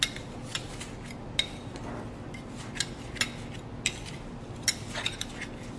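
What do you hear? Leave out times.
Two metal ice cream spades clacking and scraping on a frozen stone slab as ice cream is chopped and folded with mix-ins: sharp, irregular clinks.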